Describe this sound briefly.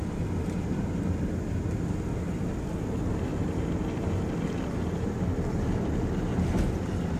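Steady low rumble of road and engine noise from a moving car, heard from inside the car.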